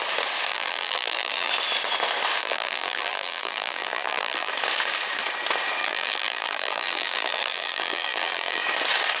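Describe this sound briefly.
Many fireworks and firecrackers going off at once: a dense, unbroken crackle of bangs and pops, with a few falling whistles from rockets.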